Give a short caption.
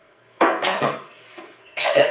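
A vape being drawn on.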